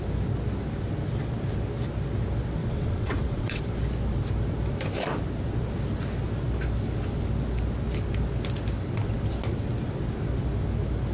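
Mostly near silence, broken by a few faint clicks and one short rustle about halfway through, from trading cards and packs being handled on a desk.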